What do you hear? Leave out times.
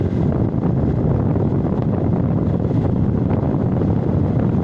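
Steady rush of wind buffeting the microphone together with road and running noise from an open vehicle moving along a paved road.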